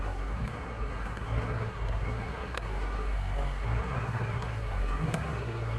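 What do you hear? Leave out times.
Ford F-250 Super Duty pickup's engine running at low revs under light load as the truck crawls over rough ground, its level rising and falling slightly, with a few short sharp cracks along the way.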